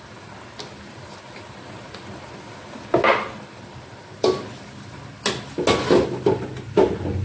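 Metal spatula knocking and scraping against a metal wok while stir-frying greens. There is one loud clank about two and a half seconds in, then a few more, coming quicker in the last two seconds.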